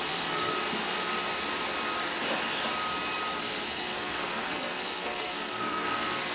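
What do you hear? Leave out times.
iRobot Roomba robot vacuum running: a steady whir of its motor and brushes with a thin, steady whine, and a few brief knocks.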